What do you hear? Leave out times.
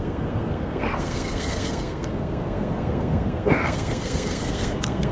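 Spinning reel being cranked in repeated short spells, each a brief whirring burst, while a hooked fish is played in. Under it runs a steady rush of wind and surf on the rocks.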